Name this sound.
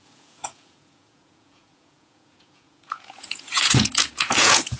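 handling noise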